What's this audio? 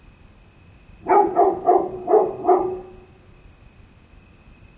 Dog bark, Cricket, Rumble, Traffic, Human movements, Open window, -23LUFS
Recorded in Budapest (Hungary) with a Zoom H1.
growling, insects, night, dog, movement, sigh, growl, animal, field-recording, barking, bark, traffic, cricket, nature, human, talk, rumble, window, distant, ambience, open